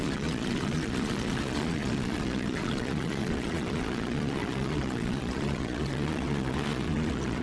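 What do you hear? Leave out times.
A small unfrozen woodland stream running under snowbanks: a steady rush and trickle of flowing water.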